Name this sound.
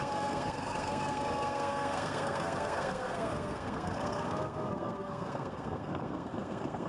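tractor engine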